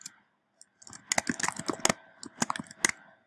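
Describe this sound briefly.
Typing on a computer keyboard.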